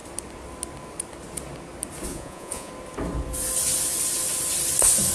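Kitchen faucet running into the sink for about two seconds, then a sharp knock, and the water stops.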